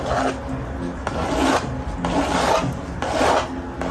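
Drawing pencil scratching across paper on an easel in four short strokes, each about half a second long, as lines of a portrait sketch are drawn.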